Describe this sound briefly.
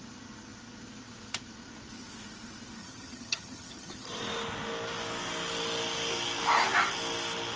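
A few sharp knocks of metal parts being handled.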